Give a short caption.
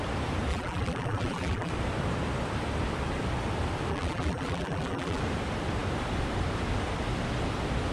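Steady, loud rush of fast-flowing water.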